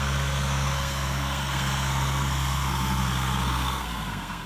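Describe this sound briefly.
Kubota M6240 tractor's four-cylinder diesel engine running steadily under load while it pulls a disc plough through field soil.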